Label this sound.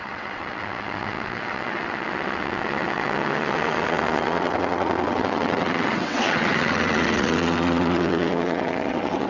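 truck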